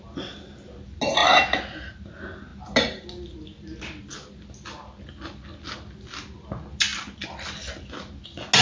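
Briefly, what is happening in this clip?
Metal fork and spoon clinking and scraping on a plate, with chewing in between. The clinks come irregularly.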